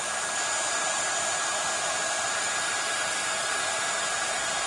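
Handheld craft heat tool (embossing heat gun) running steadily: an even blowing rush with a thin, steady high whine. It is heating the wax surface of a candle so that a stamped tissue-paper image melts into it.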